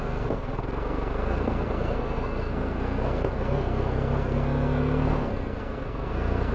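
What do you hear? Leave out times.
BMW G310GS single-cylinder engine running as the motorcycle rides a rough dirt track.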